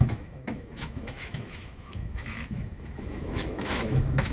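Pug puppies scrabbling and shuffling about on towels in a plastic kiddie pool: scattered light clicks and rustles, with a sharper click near the end.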